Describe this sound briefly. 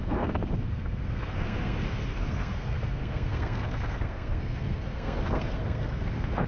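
Wind buffeting the action camera's microphone as a mountain bike runs fast down a loose gravel road at about 45 km/h, with the hiss and crunch of knobby tyres on the gravel. Several brief knocks and rattles come from the bike going over stones.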